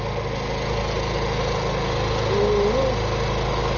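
Small engine on a squid-fishing boat running steadily, with a short wavering tone near the middle.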